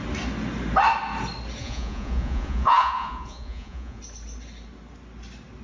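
Small dog barking twice, two sharp single barks about two seconds apart, excited by a squirrel on the TV screen.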